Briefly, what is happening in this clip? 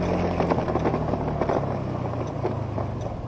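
Motor scooter engine running under way, its pitch rising and falling with the throttle.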